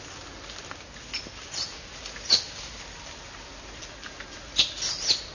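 Short, high-pitched animal squeaks: a couple spaced apart, then several in quick succession in the last two seconds.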